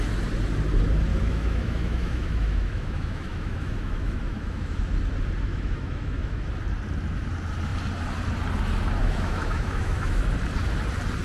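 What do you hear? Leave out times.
City street traffic on wet roads: cars passing one after another, their engines rumbling and their tyres hissing on the rain-soaked asphalt, swelling and fading as each goes by.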